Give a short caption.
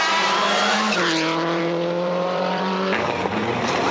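Subaru Impreza WRC rally cars' turbocharged flat-four engines revving hard through the gears at speed. The pitch climbs and drops back at each shift, over several passes.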